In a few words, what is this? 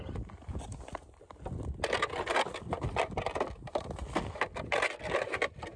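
footsteps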